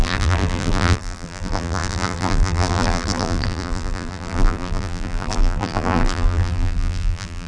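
Mountain bike tyres rolling over loose stones and dry leaves, a dense clatter and crunch. About half a second in it drops suddenly to a quieter rolling crunch with scattered clicks over grassy, twig-strewn ground.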